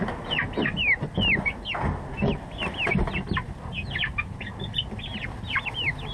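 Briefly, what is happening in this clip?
Young Rhode Island Red chicks peeping continuously.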